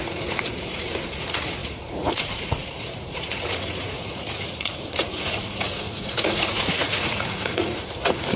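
Hand pruning shears snipping through bird's nest fern frond stems: about seven sharp clicks at irregular intervals, the loudest about two-thirds of the way through.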